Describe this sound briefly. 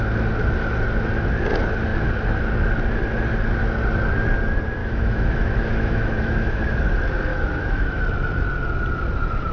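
Boom PYT Revolution 50cc scooter running at a steady cruising speed.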